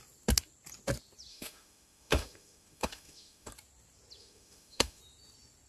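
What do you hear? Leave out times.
A hoe chopping into burnt, stubbly soil.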